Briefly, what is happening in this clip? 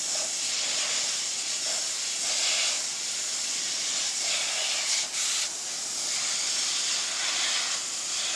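Densin high-pressure washer spraying: a loud, steady hiss of the water jet striking the metal grating, swelling and dipping a little now and then.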